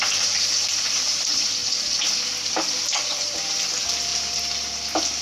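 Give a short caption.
Chopped garlic, green chilli and ginger sizzling in hot mustard oil in a kadhai, frying on a medium flame while being stirred. A steady sizzle, with a few sharp knocks of the stirring spoon against the pan.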